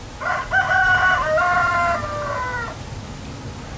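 A rooster crowing once: a single crow of about two and a half seconds in several joined notes, dropping in pitch at the end.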